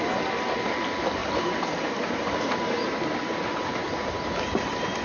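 Steady outdoor background noise with a faint, steady high tone running under it. Two sharp clicks come near the end, a little over half a second apart.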